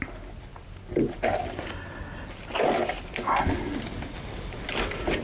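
Soft rustling and a few scattered light clicks as a camo fabric pouch is handled and shifted about on a sewing machine bed; the machine itself is not running.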